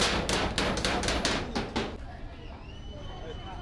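Hammer blows on a metal door frame, quick and regular at about four a second, stopping about two seconds in.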